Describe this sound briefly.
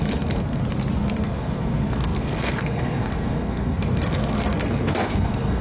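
Plastic bags of potatoes crinkling and crackling as they are handled, over a steady low hum. A single sharp knock.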